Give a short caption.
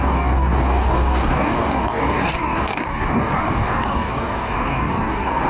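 Road traffic on a wet, snow-covered road: steady tyre and engine noise from passing cars.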